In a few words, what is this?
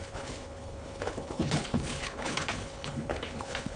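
handling noise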